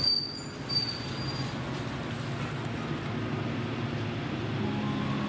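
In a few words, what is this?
traffic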